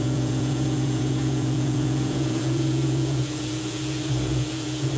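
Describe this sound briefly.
Greenworks 2000 psi electric pressure washer running steadily, with a strong hum from its motor and pump and the hiss of water jetting from a spinning surface cleaner onto plastic trays.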